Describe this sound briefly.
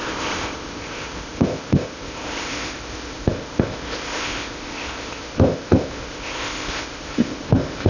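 Chest percussion over the lung fields: a fingertip striking a finger pressed flat on the chest wall.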